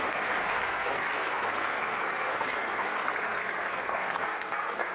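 Audience applauding: dense, steady clapping that holds at full strength throughout.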